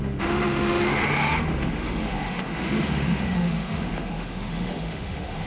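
Off-road 4x4's engine pulling hard as it climbs a loose dirt slope, with a rush of noise in the first second and a half, then running more steadily and slowly fading.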